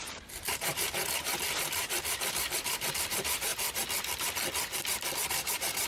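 Small folding pruning saw cutting through a thin branch with fast, even back-and-forth strokes, starting about half a second in.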